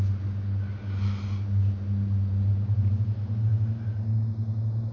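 A steady low drone that swells and fades slightly, with no clear source.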